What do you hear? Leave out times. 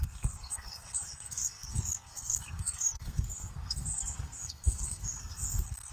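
Small songbirds chirping, many short high-pitched calls one after another, over wind gusting and rumbling on an outdoor microphone.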